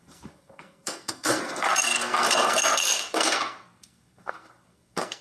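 Refrigerator door ice dispenser running, with ice cubes clattering into a cup for about two and a half seconds, starting about a second in. A single sharp click follows near the end.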